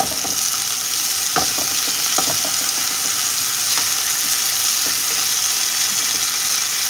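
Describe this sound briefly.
Chicken tenderloins sizzling in olive oil in a skillet.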